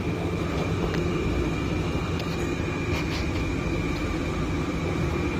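Steady low mechanical rumble of background machinery, with a few faint clicks.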